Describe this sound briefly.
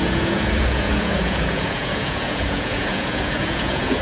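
Chicken livers simmering in sauce in a frying pan over a gas flame: a steady sizzle and bubbling with a few small pops.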